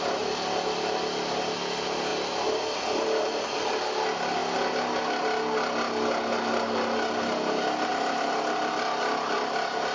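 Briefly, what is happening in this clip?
Electric power tool running steadily at full speed.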